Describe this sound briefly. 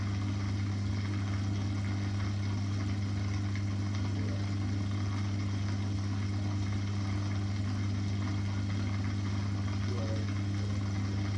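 Aquarium pump humming steadily, a low even hum.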